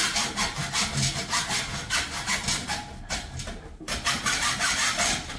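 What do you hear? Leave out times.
Hacksaw cutting through a metal bar of a fence panel in steady back-and-forth strokes, pausing briefly a few times.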